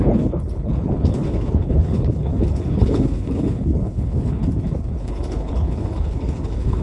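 Fishing boat's engine running with water and wind noise: a steady low rumble that swells and dips unevenly.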